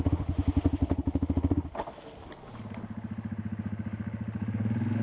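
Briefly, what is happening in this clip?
Dual-sport motorcycle engines idling with a steady pulsing beat. After a cut, a dirt bike rides through a flooded stretch of trail, its engine running under load as water splashes up around it.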